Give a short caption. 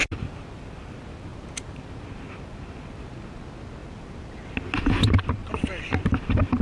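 Shallow river water splashing and sloshing around hands and gear.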